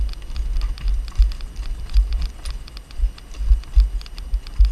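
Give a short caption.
Mountain bike rolling fast down a dirt singletrack: a dense, irregular clatter of clicks and rattles from the bike, over low thumps as it rides over bumps.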